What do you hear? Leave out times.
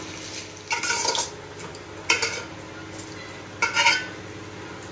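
Water poured into a cooking pot of rice and masala in three short splashes, over a steady low hum.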